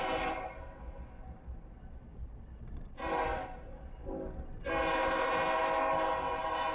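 CSX diesel locomotive air horn blowing for a grade crossing: three blasts of a multi-note chord, a long one, a short one about three seconds later, then a longer one of about three seconds.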